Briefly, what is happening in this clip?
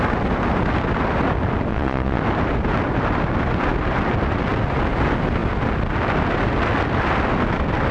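Loud, steady wind rush buffeting the microphone of a camera mounted on a moving Yamaha Tricity scooter at riding speed, with road noise from the ride blended in.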